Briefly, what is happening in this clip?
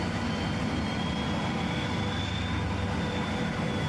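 Kvaerner Fjellstrand FlyingCat 40 catamaran fast ferry's engines running loud and steady, with water churning at the stern.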